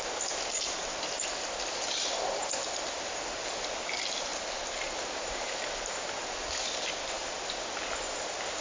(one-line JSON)
{"title": "Lithuania, Utena, birdies in winter", "date": "2012-01-15 13:30:00", "description": "little birdies picking food in wintery wood", "latitude": "55.53", "longitude": "25.59", "altitude": "123", "timezone": "Europe/Vilnius"}